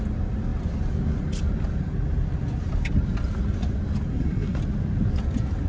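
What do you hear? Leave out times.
A 4x4 pickup truck driving slowly over a rocky dirt trail, heard from inside the cab: a steady low engine and tyre rumble with a few sharp knocks and rattles from the bumpy ground.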